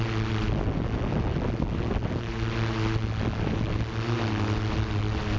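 Steady hum and rush of a multirotor drone's motors and propellers close to the camera. The hum holds one low pitch with overtones, and its upper tones fade and waver for a while mid-way.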